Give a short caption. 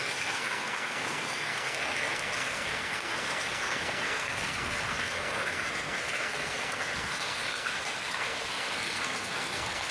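Hailstorm with heavy rain: hailstones and rain falling thickly onto the ground, a steady, dense pattering that does not let up.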